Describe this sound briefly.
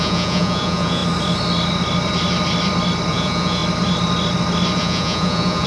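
Steady night ambience: insects chirping in fast, regular pulses.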